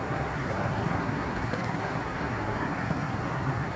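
Steady street traffic noise, with a low hum from vehicle engines running.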